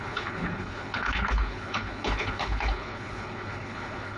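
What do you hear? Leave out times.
Computer keyboard typing.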